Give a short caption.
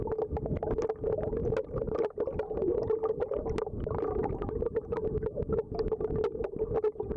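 Underwater ambience picked up by a submerged camera: a steady hum with dense, irregular crackling clicks.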